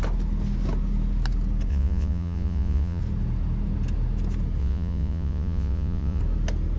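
Heavy truck's diesel engine idling with a steady low rumble, with a few sharp clicks.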